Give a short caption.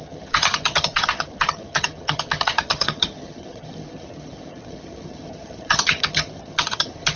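Typing on a computer keyboard.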